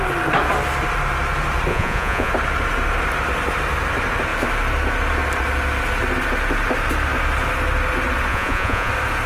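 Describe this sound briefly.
Fishing boat's engine running steadily with a deep rumble.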